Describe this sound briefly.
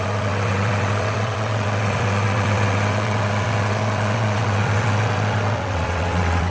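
Landini Legend 115 tractor's diesel engine running steadily under load as it pulls a tine cultivator through ploughed soil, growing louder as it comes close.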